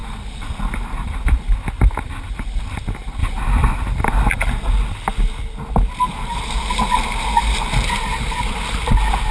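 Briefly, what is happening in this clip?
Wind buffeting a body-mounted camera's microphone while a strapless kite surfboard planes over choppy water, with water rushing past.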